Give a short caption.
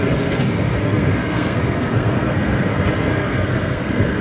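Steady road and engine rumble heard inside a moving car's cabin.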